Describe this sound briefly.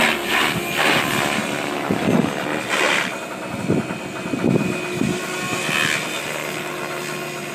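KDS Agile 7.2 radio-controlled helicopter flying overhead.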